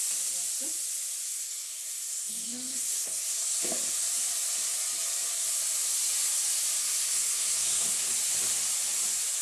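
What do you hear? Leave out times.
Chopped kale (sukuma wiki) sizzling loudly in hot oil with fried onions in a metal pot, a steady frying hiss.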